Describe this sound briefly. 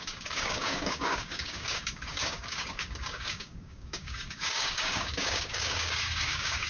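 Irregular rustling and crinkling of packaging and household items being handled and sorted in a cardboard box, with small knocks and clatters in between.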